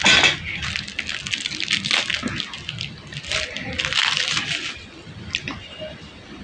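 Irregular crinkling and rustling of a plastic wrapper being handled and torn, with several sharper crackles, dying down after about five seconds.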